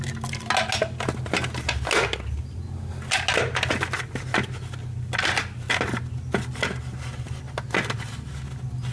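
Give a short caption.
Distributor cap and plug wires being handled and fitted onto the distributor: irregular clicks and knocks of hard parts, some in quick clusters, over a low steady hum.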